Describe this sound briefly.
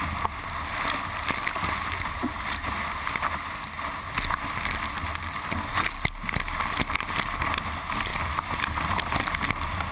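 Water splashing and rushing along the bow of a Carbonology Atom surf ski as it is paddled through chop.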